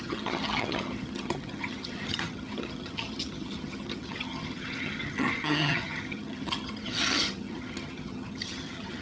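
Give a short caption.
People eating fried chicken and pizza close to the microphone: soft chewing and mouth sounds over a steady low hum.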